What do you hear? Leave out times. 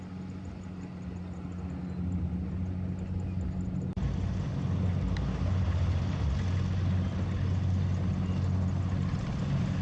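Single-cylinder diesel engine of a two-wheel walking tractor running hard as it pulls a trailer heavily loaded with rice sacks uphill.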